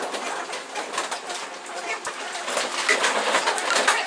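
Chalkboard duster rubbing across a blackboard, fading out early. Then a few sharp knocks and footsteps on the floor, the loudest click about three seconds in.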